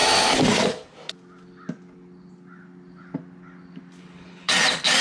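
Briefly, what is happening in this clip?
A cordless drill driving a 1-inch hole saw through a plexiglass sheet, a loud grinding whine of bit on plastic.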